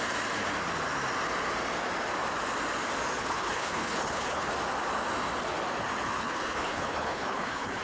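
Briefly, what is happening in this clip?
Italian fire engines responding with two-tone sirens over truck engine and road noise.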